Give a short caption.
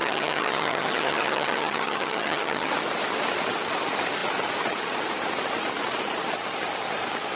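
Ingersoll Rand 12/235 portable air compressor running on its Cummins QSL-9 six-cylinder diesel, a loud steady rush of air and engine noise.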